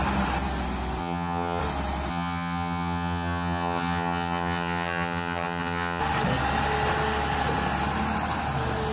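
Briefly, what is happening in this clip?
Radio-controlled model excavator at work: its motors whine at several shifting pitches as the boom and bucket dig, over a steady low hum, with a few sharp clunks.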